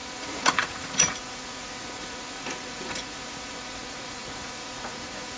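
A handful of light clicks and ticks in the first three seconds, over a steady faint electrical hum.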